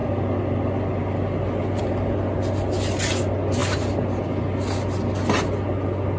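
Drawing boards and paper sliding and rustling as artworks are set down and picked up from a pile on a table: several short swishes over a steady low hum.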